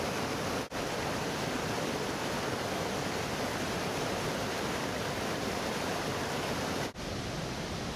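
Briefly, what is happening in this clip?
River water rushing over low weirs and through rapids, a steady, even rush.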